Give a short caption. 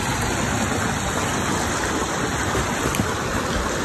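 Shallow rocky creek running over small cascades, a steady rushing of water.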